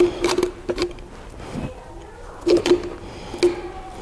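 Metal pipe clinking against the steel rollers of a hand-cranked bead roller as it is set in place: a few sharp metallic clicks with a short ring, a cluster in the first second and another about three seconds in.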